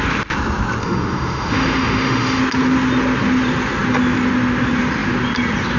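Steady low background noise with a faint hum, and two light clicks about three seconds apart.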